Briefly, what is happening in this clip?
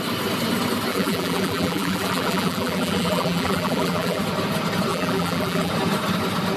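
John Deere 5075E tractor with a mounted Balkar combine harvester, its diesel engine and machinery running steadily and loudly.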